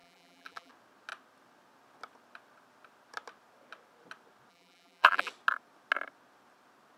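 Scattered clicks and key taps from computer input while setting a graphing calculator emulator's window values. About five seconds in comes a louder cluster of three or four sharp knocks.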